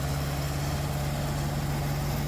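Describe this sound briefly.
Heavy diesel engines of a Caterpillar crawler excavator and a dump truck running together.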